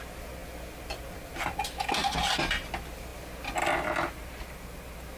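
Hard objects clinking and clattering as they are handled, in two short bursts of rapid clicks, the louder one about two seconds in and a second about four seconds in.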